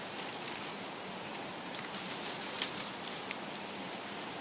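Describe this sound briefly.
Northern cardinal nestlings begging: short, thin, very high cheeps over a steady outdoor hiss.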